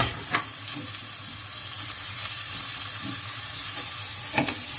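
Browned onions sizzling steadily in hot oil in a non-stick pan, stirred as a ginger, garlic and green chilli paste is mixed in, with sharp knocks of the stirring utensil against the pan near the start and about four and a half seconds in.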